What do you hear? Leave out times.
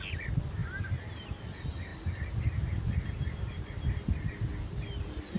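Savanna outdoor ambience: scattered short bird chirps and a steady high insect-like trill over a continuous low rumbling.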